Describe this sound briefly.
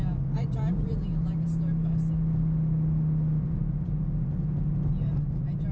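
Lamborghini's engine droning steadily while cruising, heard from inside the cabin, with road noise underneath.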